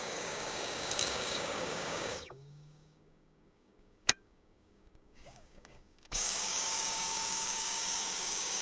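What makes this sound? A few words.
vacuum cleaner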